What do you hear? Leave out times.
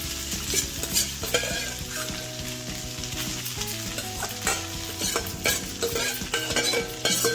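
Cooked rice being stir-fried with a crackling tempering of mustard seeds, dals, chillies and nuts in hot oil in a nonstick kadai. A metal slotted spoon scrapes and tosses it again and again over a steady sizzle.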